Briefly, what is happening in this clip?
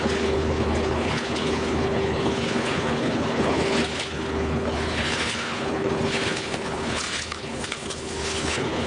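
Skis scraping and hissing on the snow of an indoor slope, with scattered sharp knocks such as slalom poles being struck as skiers pass through the gates, over a steady machinery hum.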